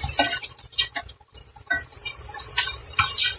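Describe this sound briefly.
A plastic spoon stirring and turning chunks of meat on the bone in a pot, with irregular clicks and taps of the spoon against the pot.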